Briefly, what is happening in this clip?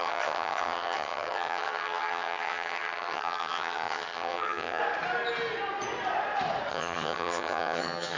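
Basketball bouncing on a gym's hardwood floor during a game, with people's voices throughout.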